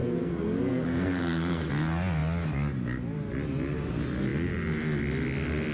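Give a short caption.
Motocross bikes racing past one after another, their engines revving up and down in pitch as the riders accelerate and shift.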